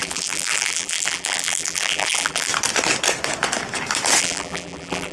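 Foil Yu-Gi-Oh booster pack wrapper crinkling as it is handled and torn open by hand, a dense crackling that stops about four and a half seconds in.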